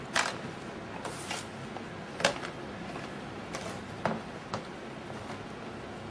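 Papers and a cardboard folder being handled on a table: scattered light clicks and knocks with a brief rustle of paper about a second in, and a sharper tap about two seconds in.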